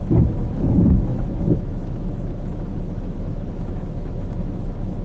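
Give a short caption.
Steady rain on a stopped vehicle, with the windshield wipers on an intermittent setting.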